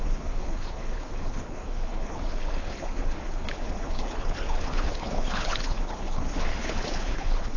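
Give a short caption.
Water sloshing and trickling as a hippopotamus wades into a shallow river.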